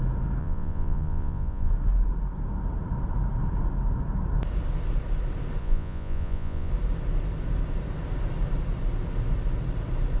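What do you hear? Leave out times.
Car on the road, heard from inside the cabin: a steady rumble of engine and tyres with road hiss.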